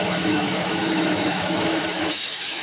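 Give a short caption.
Homemade lathe running steadily with a hum, taking a light finishing pass along an aluminium part.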